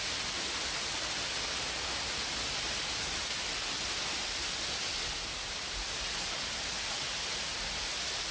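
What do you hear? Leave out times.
Heavy rain and hail falling steadily, an even, dense hiss with no single strikes standing out.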